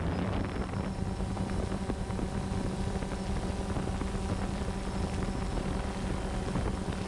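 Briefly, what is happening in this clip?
DJI Phantom 2 quadcopter's motors and propellers buzzing steadily in flight, close to the microphone, the pitch shifting slightly up and down a few times as the motors change speed.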